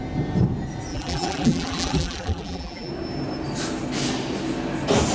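Stockholm Metro C14 car standing at an underground platform: a steady low hum from the train with station noise around it, and a sudden louder noise that starts about four and a half seconds in and carries on.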